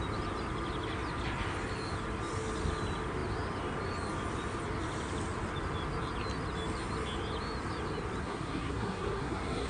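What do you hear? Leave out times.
Small birds chirping here and there over a steady low background rumble.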